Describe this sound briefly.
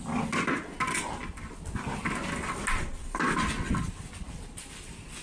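Dogs playing rough over a ball.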